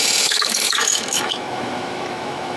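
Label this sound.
wood lathe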